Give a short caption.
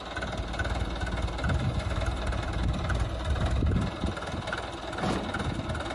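Tractor diesel engine running with a front-mounted reaper binder working, with a regular light clicking from the machinery.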